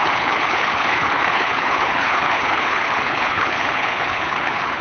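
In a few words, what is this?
applause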